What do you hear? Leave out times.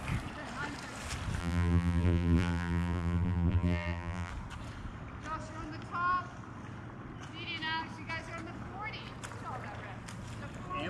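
Swimming-pool water splashing and churning as swimmers do freestyle laps, with faint voices in the background.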